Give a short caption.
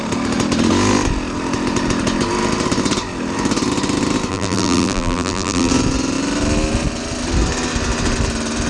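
1992 Kawasaki KX250's two-stroke single-cylinder engine under way, its pitch climbing and falling with the throttle.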